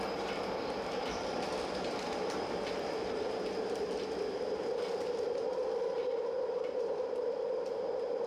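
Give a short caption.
Taoyuan Airport MRT commuter train running on its rails: a steady rumble of wheels on track, with a faint steady high whine and occasional light clicks.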